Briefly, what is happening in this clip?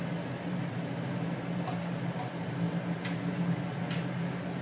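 Steady low hum of a kitchen range hood's exhaust fan.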